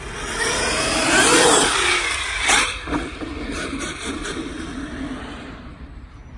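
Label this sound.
RC car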